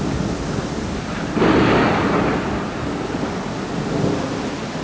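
Thunderstorm: steady heavy rain with thunder, and a sudden louder thunderclap about one and a half seconds in that rolls away over the following second.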